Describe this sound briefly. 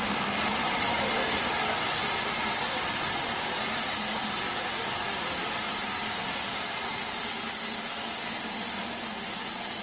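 Steam train rolling in alongside a platform.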